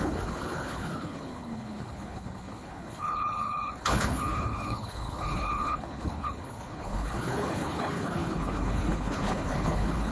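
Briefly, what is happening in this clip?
GMC WX64 garbage truck's engine running and revving up and down several times, with sharp bangs and clanks throughout.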